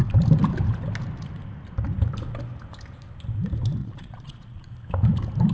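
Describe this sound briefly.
Underwater noise heard through a GoPro's waterproof housing.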